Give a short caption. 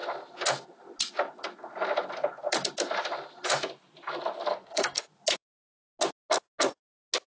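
Small magnetic balls clicking sharply as they snap onto one another.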